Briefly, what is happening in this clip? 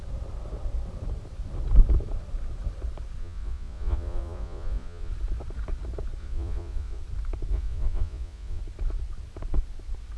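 Mountain bike descending a rough dirt singletrack, heard as a muffled, low rumble of tyres and frame over the ground with frequent irregular jolts from bumps and rocks. It is recorded through a defective GoPro whose audio is muffled.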